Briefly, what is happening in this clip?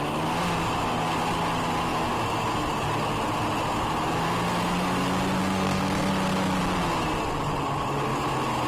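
Polaris Indy 440 snowmobile's two-stroke twin engine running close and loud as the sled travels, its pitch rising and falling repeatedly as the throttle is worked.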